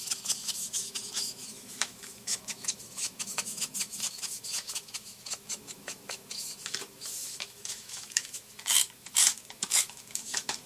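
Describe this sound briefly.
Foam ink blending tool dabbed and rubbed along the edges of paper strips: a dense, irregular run of quick scuffing taps and papery rustles.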